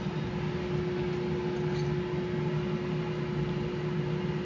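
Steady electric hum of a running household appliance or fan motor, with one constant mid-pitched tone over a low drone.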